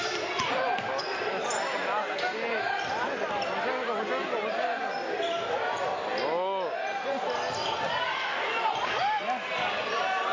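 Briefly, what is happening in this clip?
Basketball game in a gym: the ball bouncing on the hardwood court, many short sneaker squeaks and players' voices calling out throughout.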